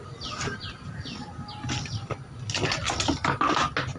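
A small bird chirping, a short falling chirp repeated a few times a second, followed in the last second or so by a quick run of clicking and clattering.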